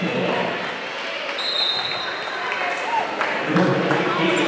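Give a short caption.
Voices of players and spectators echoing in a school gym between volleyball rallies.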